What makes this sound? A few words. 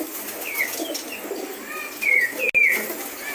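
pigeon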